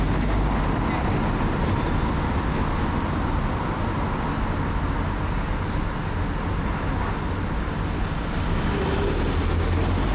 Santo Ildefonso, Portugal - Rua Formosa
Traffic jam.
Zoom H4n
Porto, Portugal, 8 December 2014